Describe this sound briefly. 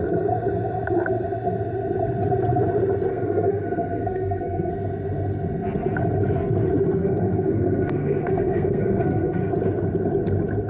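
Underwater sound of scuba diving: a steady low drone.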